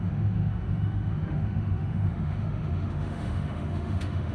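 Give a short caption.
1970 Oliver & Williams hydraulic elevator in motion, heard from inside the cab.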